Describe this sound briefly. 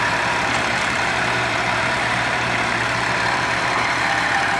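Old mini excavator's diesel engine running steadily as it digs and moves soil, with a few sharp knocks.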